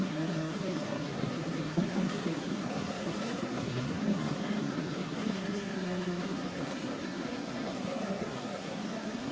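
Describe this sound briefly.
Scania N113CRB bus's rear-mounted diesel engine running under way, heard from inside the passenger cabin with road noise.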